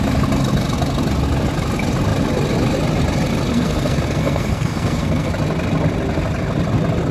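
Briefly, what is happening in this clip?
Class 37 diesel locomotive 37516.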